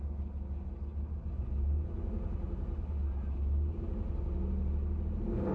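1999 Chevrolet Camaro's LS1 5.7-litre V8 idling with a deep, steady rumble, swelling briefly about two seconds in and again near four seconds.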